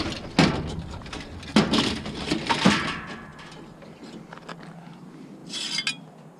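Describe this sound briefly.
Metal junk being handled and dropped.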